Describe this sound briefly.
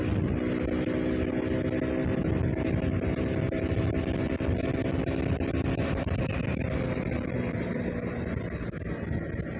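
KTM RC sport bike's single-cylinder engine heard from the rider's seat, accelerating up through the gears.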